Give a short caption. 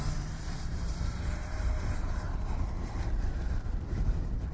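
Lada Niva's engine revving hard as it takes a run at a snowy hill climb.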